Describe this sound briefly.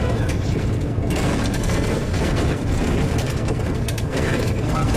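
Inside a Jelcz 120M city bus on the move: the diesel engine drones steadily under road noise, with constant rattling and clicking from the body and fittings.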